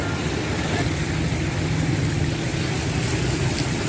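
A motorcycle engine running steadily at low revs.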